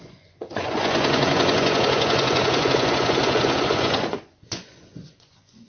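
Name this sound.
sewing machine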